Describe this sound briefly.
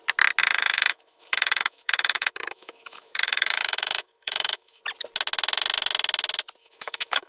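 Repeated bursts of scratchy rustling and scraping, with a few sharp clicks, from hands working under a wooden stair step among dry leaves.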